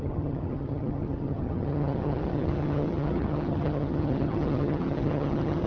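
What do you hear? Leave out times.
Open-air trolley bus driving along a road: steady engine and road rumble with wind buffeting the microphone through the open sides.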